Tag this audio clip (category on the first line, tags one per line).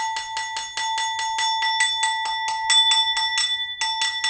Sound effects > Other
Rode
indoor
individual
single
XY
stemware
clinging
NT5
person
cling
wine-glass
glass
solo-crowd
applause
Tascam
FR-AV2